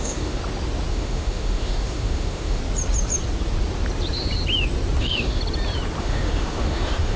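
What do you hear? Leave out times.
Outdoor ambience.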